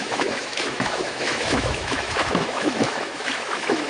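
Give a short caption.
Footsteps wading through shallow floodwater, an irregular run of small splashes over a steady wash of water noise.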